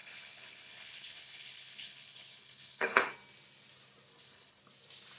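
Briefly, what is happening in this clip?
Hand mixing and kneading maida flour with water in a stainless steel bowl.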